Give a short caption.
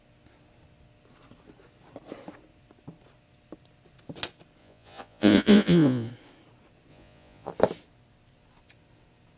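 Handling and opening a cardboard box with scissors: scattered scrapes, clicks and rustles.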